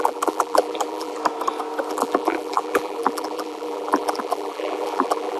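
Computer keyboard keys tapped in quick, irregular strokes as code is edited and reformatted, over a faint steady hum.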